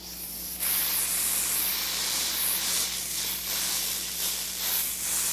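Aerosol can of ORS Olive Oil Super Hold Wig Grip spray hissing in one long continuous spray. It starts faintly and comes on full about a second in.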